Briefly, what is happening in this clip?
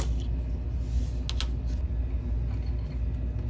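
Small metal tools ticking and clinking against a circuit board during soldering-bench work: two sharp clicks early.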